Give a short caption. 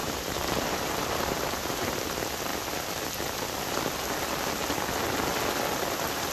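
Heavy rain falling steadily on an umbrella overhead.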